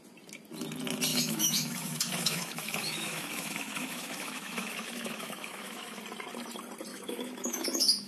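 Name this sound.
pouring water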